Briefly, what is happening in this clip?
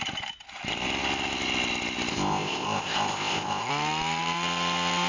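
Mitsubishi TL261 26cc two-stroke brush cutter engine catching after a few short bursts and settling to idle.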